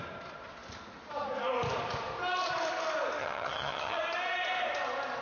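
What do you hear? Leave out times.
A football being kicked and struck on an indoor artificial-turf pitch, giving several sharp knocks that echo round the hall.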